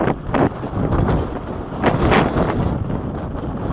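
Mountain bike rolling fast over a gravel dirt track: tyre rumble on the stones with wind on the microphone, broken by several sharp rattles of the bike over bumps, the loudest about two seconds in.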